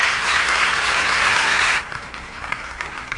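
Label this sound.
applause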